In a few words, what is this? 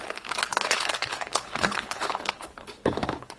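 plastic wrap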